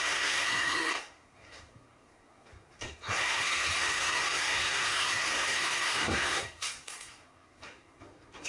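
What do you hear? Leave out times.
Electric drill drilling out steel rivets in a PC case's drive-bay frame, with a steady whine.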